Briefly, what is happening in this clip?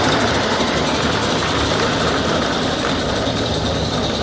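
Small live-steam garden-railway locomotive running on 45 mm gauge track, pulling its train: a steady running and steam noise with no sudden changes.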